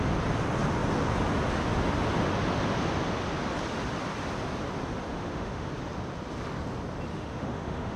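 Surf breaking and washing up a sandy beach: a steady rush of noise, loudest at the start and slowly easing off, with a brief cut just before the end.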